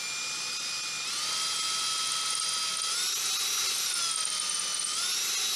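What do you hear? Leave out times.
Cordless drill with a quarter-inch bit boring out a stud hole in a 2JZ oil pan, the tapping hole for an M8×1.25 thread.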